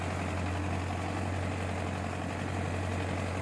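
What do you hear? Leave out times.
Farm tractor's diesel engine running steadily, heard from the driver's seat as a strong, deep, unbroken hum.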